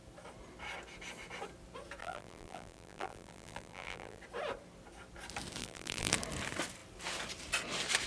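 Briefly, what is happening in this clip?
Alcohol-soaked cotton swab rubbing back and forth over an aluminium heatsink, scrubbing off old hardened thermal paste.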